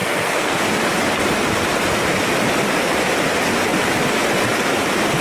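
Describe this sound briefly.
Steady rushing outdoor background noise.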